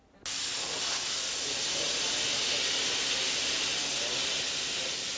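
Handheld angle grinder grinding steel, throwing sparks: a steady, hissing grind that cuts in suddenly about half a second in and runs on without letting up.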